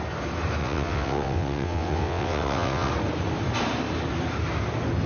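Freight train of covered hopper cars rolling past close by, steel wheels rumbling steadily on the rails, with a sharp clack about three and a half seconds in.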